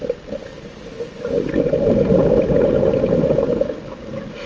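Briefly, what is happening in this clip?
Scuba regulator exhaust heard underwater.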